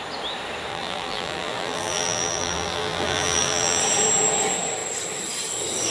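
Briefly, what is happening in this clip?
A Class 143 Pacer diesel railbus running into the station.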